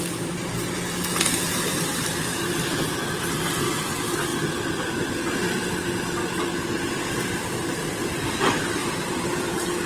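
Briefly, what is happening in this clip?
SANY SY215C excavator's diesel engine running steadily while its bucket chops and breaks up a felled oil palm trunk.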